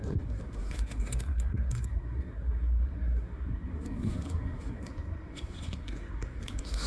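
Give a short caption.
Cats crunching dry kibble: quick, irregular little crunches and clicks over a low background rumble.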